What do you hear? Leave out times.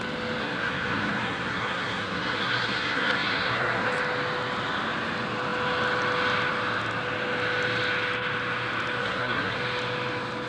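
Incat 045 catamaran ferry's engines running as it gets under way: a steady hum over a hiss.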